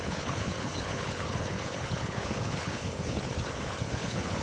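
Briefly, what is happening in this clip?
Motorcycle engine running steadily while riding, under wind rushing over the microphone.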